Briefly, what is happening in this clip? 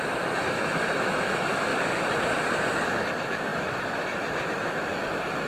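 Steady rush of a small waterfall splashing down rock steps into a pool.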